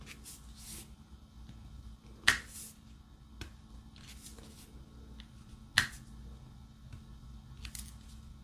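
Small plastic clicks and taps of a diamond-painting drill pen picking up resin drills and pressing them onto the canvas, with two sharper clicks about two and a half and five and a half seconds in.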